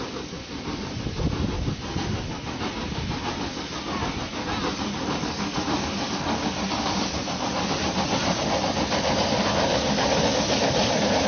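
Two narrow-gauge steam locomotives double-heading a passenger train, the Kerr Stuart 0-4-0T 'Diana' leading, chuffing and hissing steam as they approach, growing louder toward the end.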